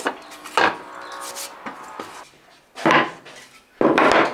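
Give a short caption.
Bench drill press running.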